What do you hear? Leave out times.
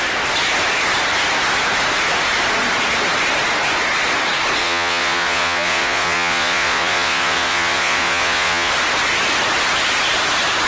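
A roomful of people applauding, loud and steady throughout.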